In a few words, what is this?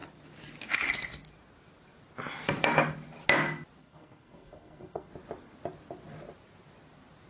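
hammer and coins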